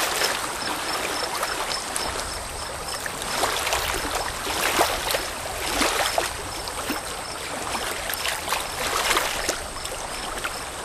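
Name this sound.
boat water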